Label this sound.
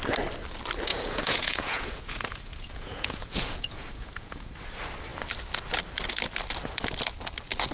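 bait handling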